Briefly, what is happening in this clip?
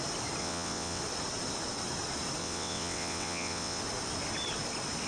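Steady, high-pitched chorus of insects in a nature ambience, with a few faint short chirps scattered through the later part.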